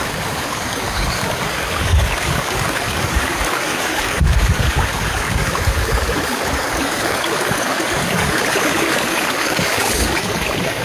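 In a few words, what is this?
stream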